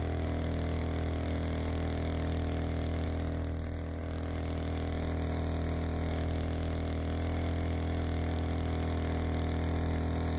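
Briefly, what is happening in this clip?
Small boat outboard motor running steadily, heard from aboard an inflatable boat under way.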